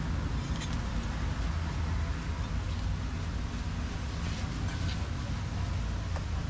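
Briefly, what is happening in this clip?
Heavy meat cleaver chopping cooked meat and offal on a thick wooden chopping block.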